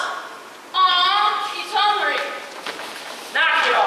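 Young actors speaking lines on stage, picked up from out in the auditorium. One phrase comes about a second in and another near the end, with a short pause between.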